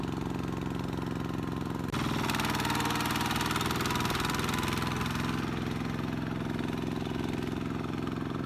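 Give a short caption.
Kubota RT140 walking tractor's single-cylinder diesel engine running steadily while it pulls a loaded trailer through mud.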